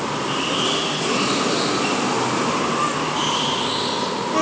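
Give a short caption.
Steady background noise of an indoor go-kart track as karts lap.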